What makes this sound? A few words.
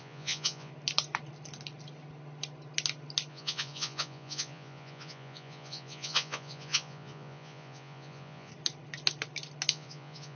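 phone handling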